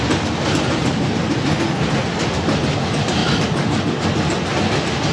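Train running at speed across a steel truss railway bridge, heard from aboard: a loud, steady rumble of wheels on the rails with light clicking.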